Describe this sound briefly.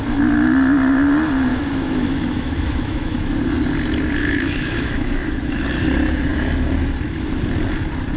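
MX1-class motocross bike engine heard from on board while racing, its pitch rising and falling over and over as the throttle is opened and closed.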